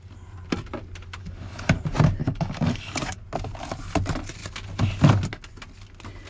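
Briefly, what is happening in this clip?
Irregular knocks, thumps and rustling as camping gear is handled and moved about on the floor of a pickup's camper shell, with a faint steady low hum underneath.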